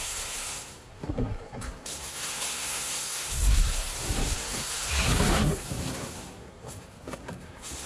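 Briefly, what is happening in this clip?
V8 Supercar racing sound: a loud hissing roar with heavy low thumps, broken by a couple of brief cuts.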